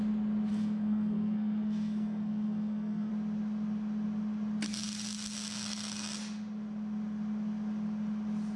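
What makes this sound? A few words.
welder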